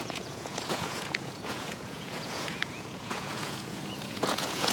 drava, riverbed, dvorjane - walk on sand, power line